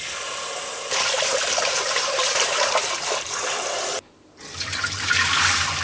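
Tap water running into a rice-cooker pot of rice as the rice is washed. After a short break, wet rice is tipped into a stainless mesh strainer.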